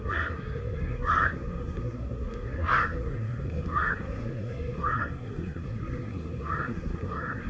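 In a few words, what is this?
bird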